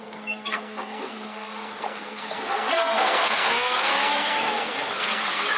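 A car drives past on the street. Its sound swells about two and a half seconds in and then fades over the next couple of seconds.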